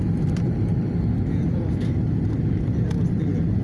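Jet airliner cabin noise from a window seat during the low approach: a steady, loud rumble of engines and airflow.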